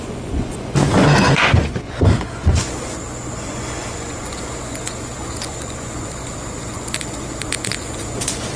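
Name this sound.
household clatter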